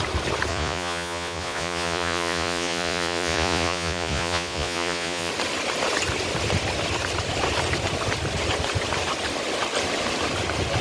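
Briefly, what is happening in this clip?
Water running steadily through the channels and over the ledges of a milky-white sulphur hot-spring pool.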